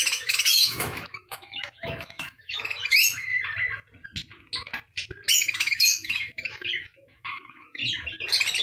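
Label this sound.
budgerigar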